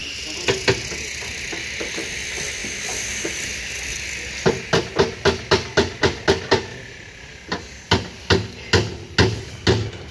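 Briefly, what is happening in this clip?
Hammer blows on steel column formwork.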